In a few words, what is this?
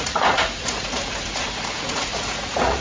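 plastic bag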